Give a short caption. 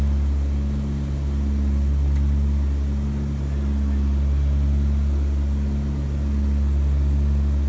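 Twin Wright R-1820 nine-cylinder radial engines and propellers of a Grumman Albatross droning loudly and steadily in flight, heard from inside the cockpit.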